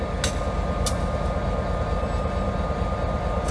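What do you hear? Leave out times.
EMD GP50 diesel locomotive running with a steady low rumble from its two-stroke engine as it moves slowly with a tank car, with a few sharp clicks scattered through.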